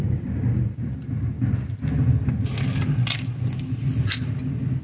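Metal tools and drum brake parts clinking and scraping by hand: a few short scrapes in the middle and one sharp click near the end, over a steady low hum.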